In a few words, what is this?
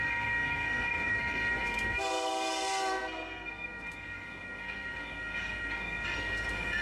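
train horn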